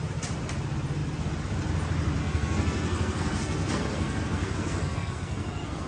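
Street traffic: a steady low rumble of vehicle engines, with faint voices in the background.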